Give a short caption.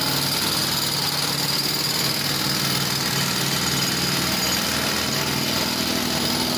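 Pneumatic jackhammer breaking up street asphalt, hammering loudly and continuously at a rapid rate.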